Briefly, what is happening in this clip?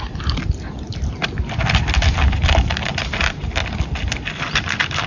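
A dog chewing dry kibble from a plastic bowl, with irregular crunches and clicks as it bites and chews.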